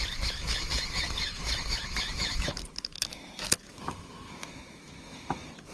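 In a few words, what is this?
fishing reel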